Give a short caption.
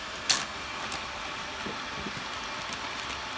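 Steady hiss of water heating in an electric hot pot set to maximum, before the boil.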